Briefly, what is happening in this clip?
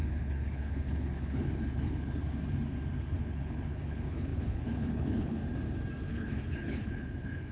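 Freight train cars rolling past with a steady low rumble and irregular wheel clacks and knocks.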